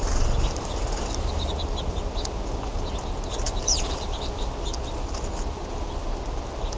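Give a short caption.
House sparrows at a seed feeder giving short, scattered chirps, with a few brief wing flutters as birds land and fly off, over a steady low rumble.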